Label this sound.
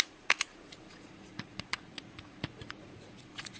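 tapping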